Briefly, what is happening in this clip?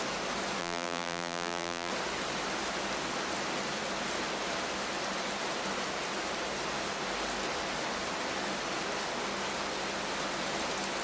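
Heavy rain falling steadily, a dense even patter of drops with no break or change.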